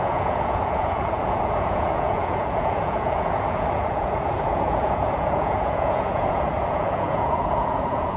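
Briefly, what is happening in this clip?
Steady running noise of an SMRT Kawasaki C151A electric metro train, heard from inside the car while it travels between stations: an even rumble of wheels on rail with a faint steady whine.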